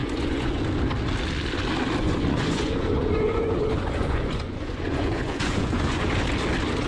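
Wind buffeting the camera microphone while an electric mountain bike rolls over a wet, stony gravel trail: a steady rumbling noise of tyres on stones and rattling bike. A faint whine rises and fades a couple of times.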